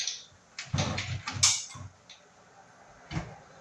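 Scattered knocks and a brief scrape of hardware being handled as a ceiling fan's electrical box is fastened up into the wood overhead: a knock at the start, a cluster of knocks about a second in, and one more knock near the end.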